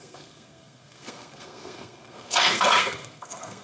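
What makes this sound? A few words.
sheet metal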